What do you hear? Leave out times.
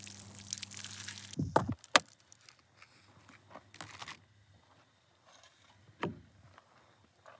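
Food preparation on a wooden picnic table.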